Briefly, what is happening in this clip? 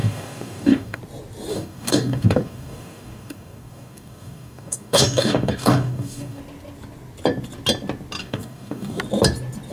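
Metal parts clinking and knocking as a Harley Evolution cylinder is worked down over its piston onto the crankcase studs: a few sharp metallic clinks at irregular intervals.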